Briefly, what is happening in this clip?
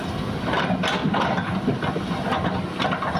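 Hitachi hydraulic excavator's diesel engine running steadily while it loads fill dirt into a dump truck.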